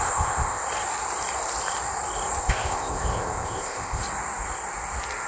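Outdoor insect chorus: a faint, high, steady insect trill with a slower, regular pulsing chirp under it, over a low uneven rumble.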